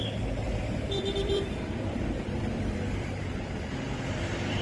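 Road traffic: vehicle engines running with a steady low rumble, and short horn toots, one about a second in and another near the end.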